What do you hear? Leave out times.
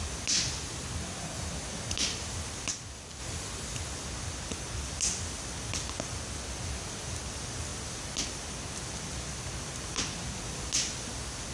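Wood fire in a steel fire ring crackling.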